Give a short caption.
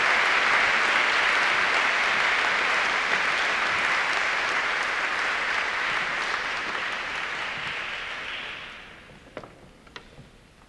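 Audience applauding: a full round of clapping that starts suddenly, holds strong.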